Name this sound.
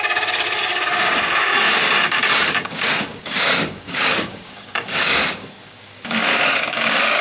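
bench machine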